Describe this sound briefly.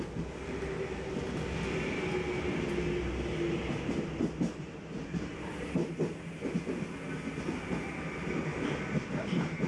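RER C commuter train running, heard from inside the carriage: a steady rumble with irregular clicks and knocks of the wheels passing over rail joints.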